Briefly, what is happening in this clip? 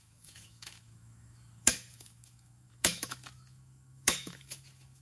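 Machete chopping into green wood, carving a wooden pestle.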